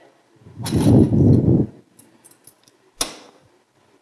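Folding work table being opened out: a second-long stretch of its frame shifting and scraping, then a single sharp click about three seconds in as a part locks into place.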